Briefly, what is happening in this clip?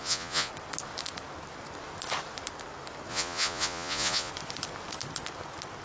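Branch wood burning in a small Bushbox LF wood stove, crackling steadily with frequent irregular sharp pops and snaps.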